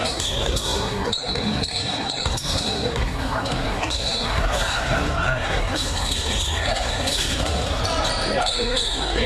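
Basketball bouncing on a hardwood gym court during play, with repeated sharp bounces, under spectators' voices echoing in a large gym.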